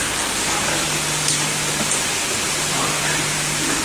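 Steady hiss with a low hum underneath, and two faint clicks about a second and a half and two seconds in: the background noise of an old archive recording of a hall.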